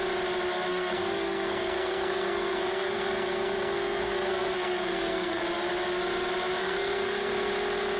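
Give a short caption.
ZMR250 racing quadcopter's brushless motors and propellers whining steadily, heard up close from its onboard camera.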